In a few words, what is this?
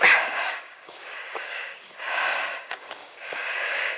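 breathing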